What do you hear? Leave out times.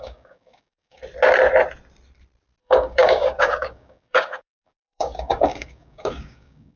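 Plastic clicks and rattles from handling and fitting parts on a ring light and its stand, in short irregular bursts.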